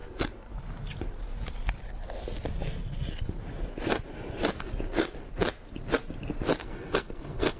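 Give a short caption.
Ice coated in matcha and milk powder being bitten and chewed.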